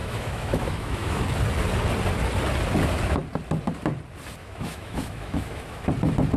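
A steady low rumble and hiss, then a hand handling a boxed toy figure, tapping and rubbing the cardboard box and its plastic window: a run of clicks and knocks about three seconds in, and a louder cluster near the end.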